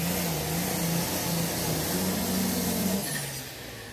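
Pulling tractor's diesel engine running hard at high revs under full load, dragging the weight sled, its note wavering up and down. About three seconds in the engine note drops and the sound eases off as the throttle comes back at the end of the pull.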